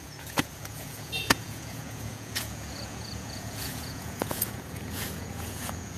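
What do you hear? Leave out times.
Outdoor ambience.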